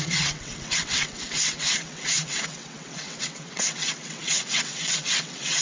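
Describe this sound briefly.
Cardboard trading cards being thumbed through by hand: a string of short, soft scraping and flicking sounds as cards slide across one another.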